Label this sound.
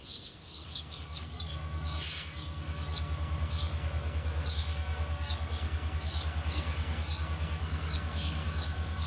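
bird, train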